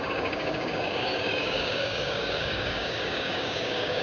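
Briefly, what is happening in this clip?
Steady mechanical running noise with a faint constant hum, the sound of a motor or engine running continuously.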